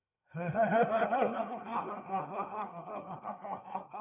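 An elderly man laughing loudly, head thrown back: a long, rhythmic run of 'ha-ha' pulses, about five a second, starting about half a second in.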